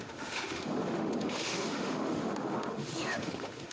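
Water splashing and rushing beside a boat as a hooked hybrid bass is pulled up to the surface, loudest in the first half, with several sharp knocks and a short voice sound near the end.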